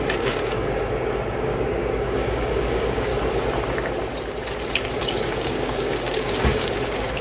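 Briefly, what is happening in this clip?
Chicken frying in hot oil.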